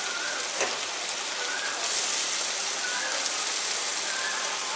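Spiced onion masala sizzling in hot oil in a pan, a steady frying hiss that grows louder about two seconds in as fried boiled eggs go into it.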